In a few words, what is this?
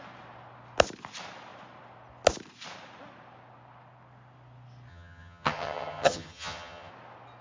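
rifle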